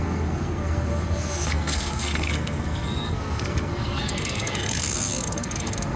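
Fishing reel clicking in two bursts of rapid ticks, about two seconds in and again from about four seconds, while a hooked carp is played close to the bank.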